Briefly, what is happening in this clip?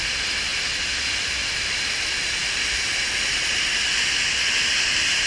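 Steady rush of churning whitewater in a river rapid.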